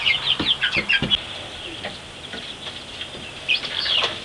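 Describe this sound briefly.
Seven-week-old chickens peeping: a quick run of short, high cheeps.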